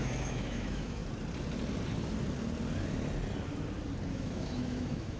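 Road traffic heard from a motorcycle moving through slow city traffic: engines of the bike and the vehicles around it running, over a steady low rumble.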